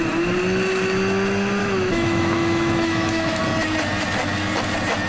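Electric countertop blender running steadily with chopped garlic and salt in its jar, grinding it toward a paste; the motor's pitch steps down slightly about two seconds in.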